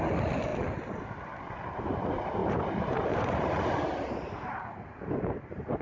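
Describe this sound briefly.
Heavy lorries passing close by one after another: engine and tyre noise swells as each goes past and fades between them, three passes in all, with wind buffeting the microphone.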